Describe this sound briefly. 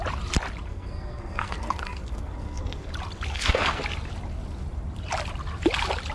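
Shallow pond water splashing and sloshing in a series of short bursts as a large hooked fish thrashes at the surface and hands work in the water, over a steady low rumble.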